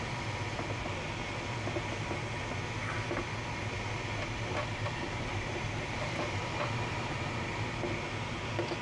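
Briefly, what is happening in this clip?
Steady wind and airframe noise inside a glider's cockpit through the final approach, touchdown and ground roll, with scattered short knocks and rattles.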